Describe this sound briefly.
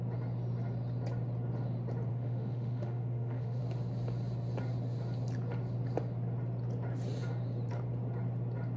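A steady low hum throughout, with faint wet chewing, sucking and small clicks from eating chicken feet by hand.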